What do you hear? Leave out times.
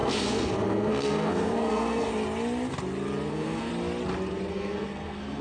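A car engine accelerating hard.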